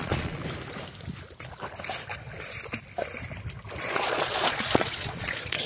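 Water splashing and sloshing as a dog jumps into a swimming pool and swims through it.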